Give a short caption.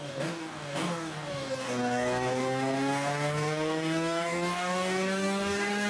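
Dirt bike engine revving on a stand with the rear wheel turning.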